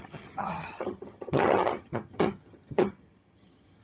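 Bumps and scraping of a person moving about inside a plastic water tank, its hollow shell knocking and echoing, with two sharp knocks in the second half.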